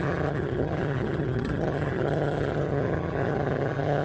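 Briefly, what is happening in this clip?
Yamaha SS Y110 two-stroke motorcycle engine running under way, its pitch rising and falling with the throttle.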